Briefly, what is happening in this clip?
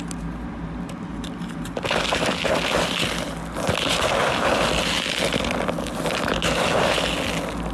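Fingers digging into and squeezing crushed mothball granules and whole mothballs, a grainy crunching crackle.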